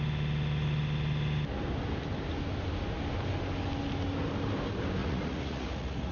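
A boat engine runs steadily with an even hum until it cuts off abruptly about one and a half seconds in. Then comes a steady rush of water and wind noise with a faint engine drone, from a high-speed catamaran ferry crossing open water.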